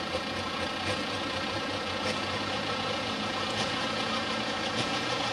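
An 11,000 lb Pro Farm pulling tractor's diesel engine running hard and steadily during a pull, with a dense, unbroken drone.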